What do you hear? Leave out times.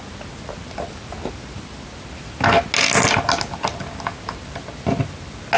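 Plastic Lego bricks clicking and rattling as they are handled and pressed together.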